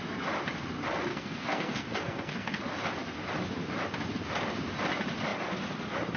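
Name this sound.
freight train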